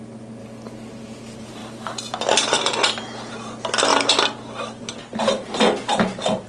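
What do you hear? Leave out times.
Metal clinks, scrapes and clacks from a Kinetic Water Ram's stainless-steel air pump cylinder being loosened with pliers and worked apart by hand. There are scattered clicks.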